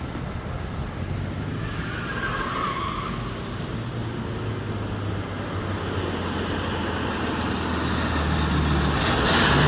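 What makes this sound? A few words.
car engine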